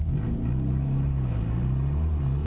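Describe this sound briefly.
Jeep engine running under load over rough ground, its pitch rising and falling as the throttle is opened and eased off, over a steady low rumble. A few sharp knocks come through now and then.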